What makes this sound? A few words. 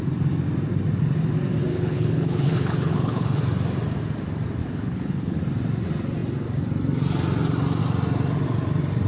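vehicle engine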